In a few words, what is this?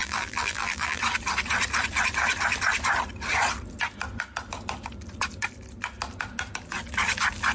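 spoon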